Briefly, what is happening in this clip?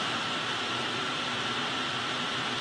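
Steady, faint background hiss of room tone with a thin, high, steady whine; nothing else happens.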